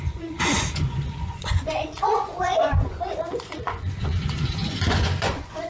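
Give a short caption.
Rubbing and knocking of a phone camera being handled against fabric, with a low rumble and several sharp knocks, while children's voices talk indistinctly in the room.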